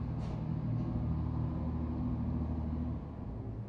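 A steady low mechanical rumble with a faint held hum, dropping in level about three seconds in.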